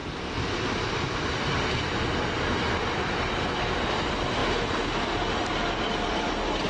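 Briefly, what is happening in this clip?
Class 155 diesel multiple unit arriving into the platform.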